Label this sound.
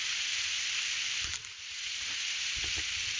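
waterfall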